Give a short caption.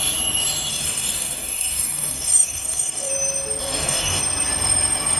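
JR Kyushu KiroShi 47 'Aru Ressha' diesel railcars approaching and running past at close range.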